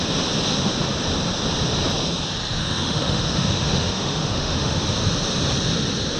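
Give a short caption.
Waterfall.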